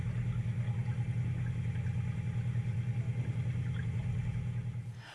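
A low, steady engine hum with a fast, even pulse. It cuts in suddenly and fades out near the end.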